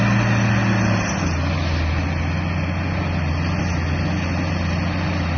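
Engine of a heavy vehicle running steadily, its pitch dropping to a lower, steady speed about a second in.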